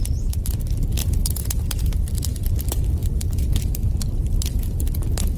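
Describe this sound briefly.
Wood fire crackling in a fireplace: irregular sharp pops and snaps over a steady low rumble, with a few louder pops.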